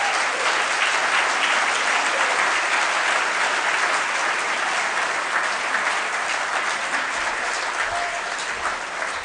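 Audience applauding: a sustained round of clapping that swells in the first couple of seconds and slowly tapers off toward the end.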